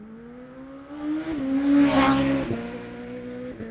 bob smith spring cup ... classic superbikes practice ... luhd pm-01 mics to zoom h5 ...